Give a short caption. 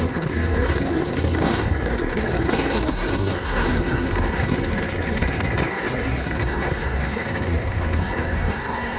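Radio-controlled drag car making a pass.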